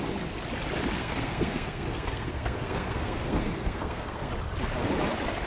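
Wind buffeting the microphone over small lake waves lapping against a concrete boat ramp and rocks, a steady rushing noise.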